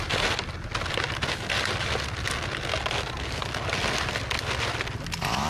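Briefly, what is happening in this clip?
Small petrol outboard motor running as the boat sets off.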